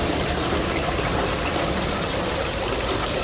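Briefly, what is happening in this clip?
Water trickling steadily into a backyard garden pond, a constant running-water sound without pauses.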